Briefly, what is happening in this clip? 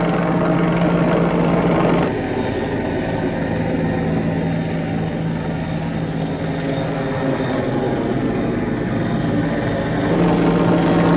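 A loud, steady mechanical drone holding a constant pitch, over a rushing noise.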